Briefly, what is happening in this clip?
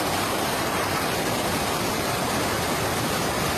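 Rocky mountain river rushing over boulders and small cascades: a steady, loud rush of whitewater.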